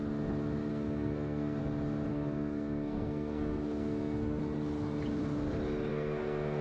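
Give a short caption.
A boat's engine running steadily.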